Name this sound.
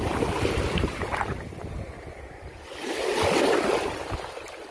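ocean waves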